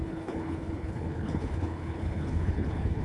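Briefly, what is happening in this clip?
Tractors and a trailed potato harvester running steadily while the stationary harvester's elevator tips potatoes into a trailer, topping up the load.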